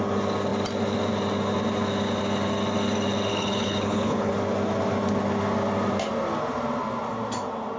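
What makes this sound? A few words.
milling machine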